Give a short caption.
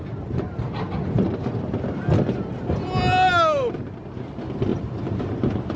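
Tilt-A-Whirl ride running at speed: a steady rumble and clatter from the spinning car and its platform.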